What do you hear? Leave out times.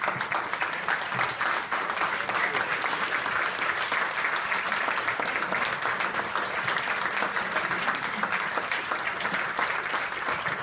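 A roomful of people applauding.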